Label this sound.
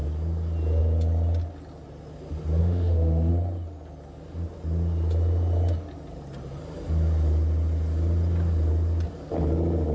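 truck engine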